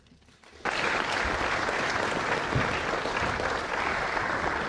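Audience applauding, breaking out suddenly just under a second in and carrying on steadily.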